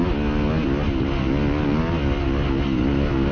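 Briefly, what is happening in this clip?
Yamaha YZ250F four-stroke single-cylinder dirt bike engine under way, its pitch rising and falling again and again as the throttle is opened and rolled off, with wind rushing over the microphone.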